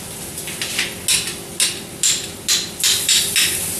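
A hand-held metal garlic press and a spoon clicking and scraping together as crushed garlic is worked out of the press over the pan. There are about eight sharp clicks roughly half a second apart, starting about a second in.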